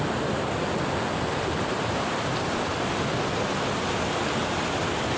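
Soča river rapids rushing steadily over a shallow rocky ledge, heard from just above the water.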